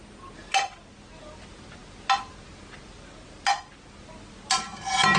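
Metal tongs clinking against a ceramic plate as slices of cooked beef are set down: four sharp clinks about a second and a half apart, then a louder clatter near the end.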